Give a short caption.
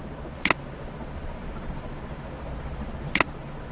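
Computer mouse clicking.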